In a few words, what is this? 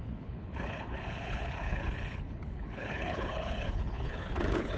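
RC car motor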